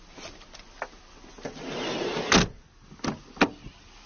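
The sliding side door of a 2000 Chevrolet Venture minivan rolling along its track for about a second and shutting with a heavy thump about two and a half seconds in. A couple of sharp knocks from the door hardware follow.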